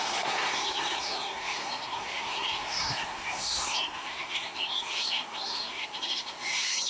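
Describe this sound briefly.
Small birds chirping and calling repeatedly.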